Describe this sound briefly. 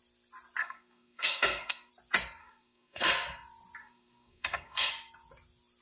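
Sharp metallic clinks and knocks, about six of them, as the steel band and other parts are handled against the drum inside a 46RE automatic transmission case.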